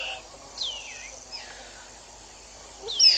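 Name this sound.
bird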